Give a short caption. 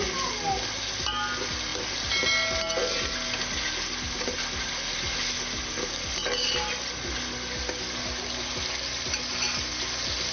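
Prawns frying in hot oil with browned onions in a metal pot, a steady sizzle.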